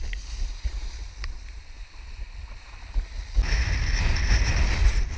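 Wind buffeting an action-camera microphone on a kiteboard run. A little past halfway, a louder, steady rushing hiss sets in suddenly as the board planes fast across the water and throws spray.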